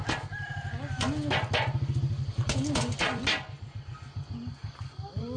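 Chickens clucking, with a rooster crowing, over a string of sharp knocks in the first half and a low steady hum.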